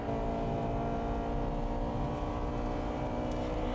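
A Honda Integra Type R DC2's 1.8-litre VTEC four-cylinder engine, heard from inside the cabin, running hard at a steady pitch as the car laps the circuit.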